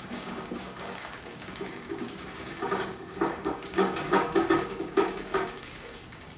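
Rats scrabbling over a wire fan-guard lid on a plastic bucket, their claws making faint, irregular scratches and light taps that come thickest about halfway through.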